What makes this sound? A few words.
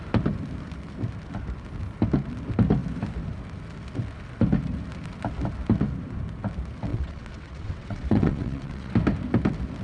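fireworks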